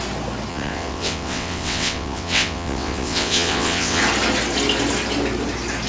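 Water splashing and draining as a bowl of soaked sella rice is tipped out over a steel sink, with a few light knocks first and a steady low hum underneath.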